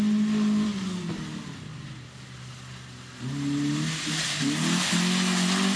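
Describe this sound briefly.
FSO Polonez with a swapped-in BMW 2.0 engine being driven hard, the engine revving up and falling back again and again as the car accelerates and lifts through the course.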